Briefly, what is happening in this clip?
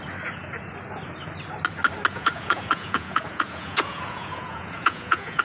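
Aseel chickens making short clucks and calls.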